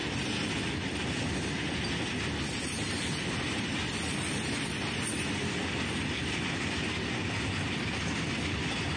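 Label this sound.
freight train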